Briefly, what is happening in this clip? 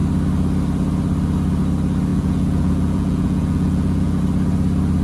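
Miele W4449 front-loading washing machine running mid-wash with water in the drum: a loud, steady low hum.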